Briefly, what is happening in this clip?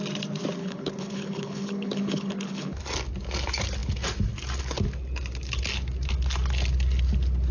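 Crumpled kraft packing paper crinkling and tearing as it is cut with scissors and pulled off clear glass bowls, with sharp clicks and knocks of glass and paper handling throughout.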